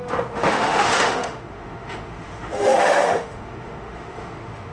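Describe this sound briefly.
Motorcycle engine case with its transmission gears exposed being handled and set back onto its stand on the workbench.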